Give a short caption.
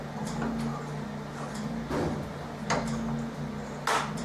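Scattered metal clinks and knocks as a new hydraulic quick-hitch cylinder is handled and set onto its mounts on a JCB 190T track loader's attachment plate.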